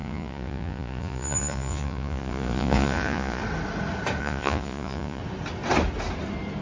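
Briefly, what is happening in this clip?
Peterbilt 320 automated side-loader garbage truck running at the curb.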